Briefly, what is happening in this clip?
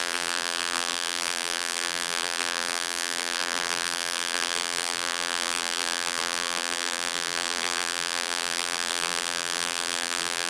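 John Deere 5320 tractor's diesel engine running steadily under load, driving a John Deere 270 disc mower through the PTO, with the whir of the mower's spinning cutter discs and gearbox as it cuts standing grass hay.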